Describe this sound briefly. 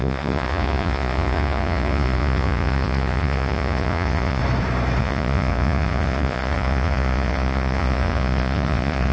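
International Harvester 5088 tractor's six-cylinder diesel engine running steadily as the tractor drives slowly around.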